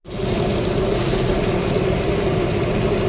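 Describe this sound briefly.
Hot oil sizzling and bubbling as chicken pieces deep-fry in a small stainless steel pot, over a steady hum.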